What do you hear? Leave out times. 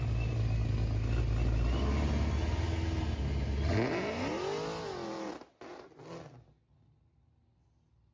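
Dodge Charger's V8 running loud with a deep exhaust rumble as the car pulls out.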